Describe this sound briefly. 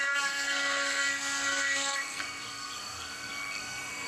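Handheld electric rotary tool with a thin engraving bit cutting into PVC pipe. Its motor gives a steady whine that dips and shifts in pitch as the bit bites into the plastic and is eased off.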